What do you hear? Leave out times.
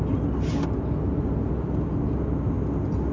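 Jet airliner cabin noise at cruise, heard from a window seat beside the engine: a steady, deep rumble of engine and airflow that does not change.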